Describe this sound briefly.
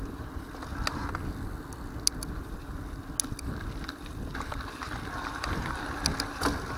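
Mountain bike riding over a loose-stone gravel track.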